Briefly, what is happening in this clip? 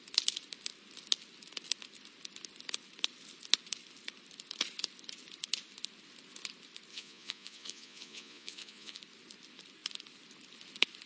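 A fine pen tip working on textured watercolour paper: many short scratchy strokes and small ticks.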